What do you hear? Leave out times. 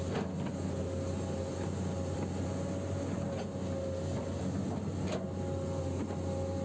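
Huina 1594 RC excavator's electric drive motors whining as it crawls on its tracks. The whine rises and falls in strength as the tracks start and stop, over a steady hum, with scattered clicks and clatter from the gears and track links.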